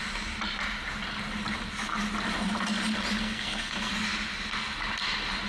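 Hockey skate blades scraping and carving on the ice, with sharp clacks of sticks and puck, the loudest about three seconds in, over a steady low hum from the rink.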